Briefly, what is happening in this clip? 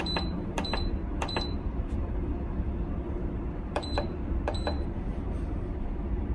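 Instant Pot Plus Mini control-panel buttons being pressed, each press giving a short high beep.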